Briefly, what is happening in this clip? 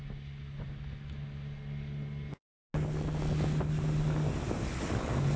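Motorboat engine running steadily.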